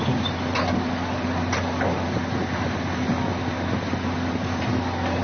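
Steady engine hum of construction machinery, with a few light knocks about a half and one and a half seconds in.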